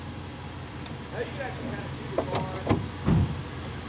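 A vehicle engine idling steadily in the background as a low hum, with faint voices and a short low thump about three seconds in.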